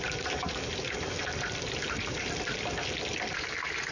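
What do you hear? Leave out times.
Hot oil sizzling and crackling with dense popping as breaded pork cutlets deep-fry in a pot, with a few sharper clicks among the crackle.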